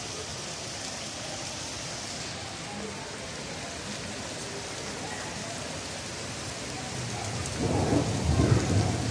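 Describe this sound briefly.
Rainstorm: steady rain.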